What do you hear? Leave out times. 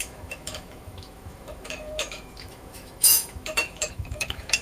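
Teaspoon stirring coffee in a porcelain espresso cup: scattered light clinks of metal on china.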